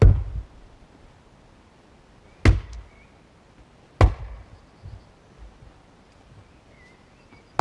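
Fiskars X25 splitting axe striking firewood four times, each a sharp crack that dies away quickly, the strikes between one and a half and three and a half seconds apart.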